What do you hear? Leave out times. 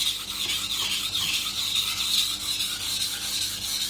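Kitchen knife being sharpened on a wet 400-grit water stone: the steel blade scrapes back and forth over the stone in rapid strokes.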